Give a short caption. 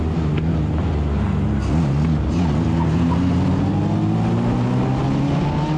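Open-wheel formula race car's engine, heard from the cockpit: it starts low.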